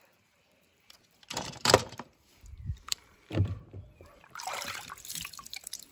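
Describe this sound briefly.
Water splashing, sloshing and dripping in a shallow plastic tub as a hand dips small toy monster trucks in and lifts them out, coming in irregular bursts with short pauses between.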